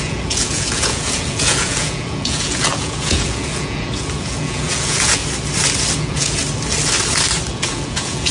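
Plastic cling film crinkling and rustling as hands fold it around a lump of dough and roll it into a cylinder, with one sharper tap about three seconds in. A steady low hum runs underneath.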